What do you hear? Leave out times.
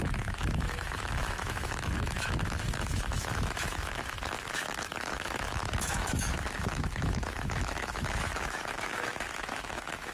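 Rain drumming on a fabric umbrella canopy overhead: a dense, steady patter of drops.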